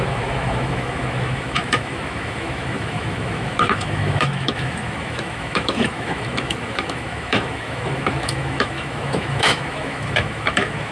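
Fork and spoon clicking against a food container while eating, about a dozen sharp, irregular clicks.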